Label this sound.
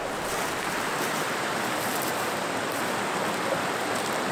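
stream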